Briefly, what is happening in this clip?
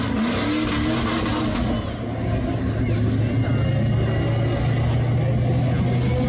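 Drift cars' engines revving hard, their pitch rising and falling over and over, with tyre squeal as the cars slide sideways through the corners on spinning rear wheels.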